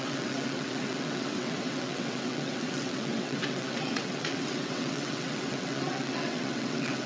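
Steady low machine hum with a held low tone, and a few faint clicks around the middle.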